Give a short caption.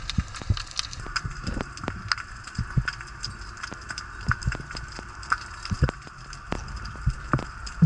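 Underwater sound picked up through a camera's waterproof housing: a low muffled water rumble with many sharp clicks and crackles.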